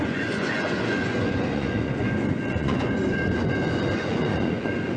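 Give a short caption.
Container freight train's wagons rolling past close by, a steady rumble with the wheels clattering on the rails. A steady high-pitched tone runs over it throughout.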